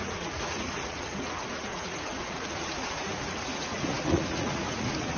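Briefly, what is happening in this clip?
Steady rain falling, an even hiss of drops.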